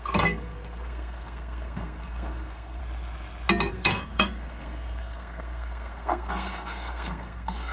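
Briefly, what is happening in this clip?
Metal ladle stirring a thick tomato-and-pineapple sauce in a pot, scraping the pot in many short, irregular strokes.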